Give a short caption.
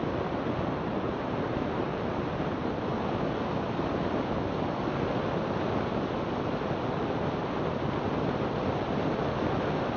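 Steady wind rush on the microphone of a camera mounted outside a car travelling at cruising speed, mixed with tyre and road noise. No distinct engine note stands out.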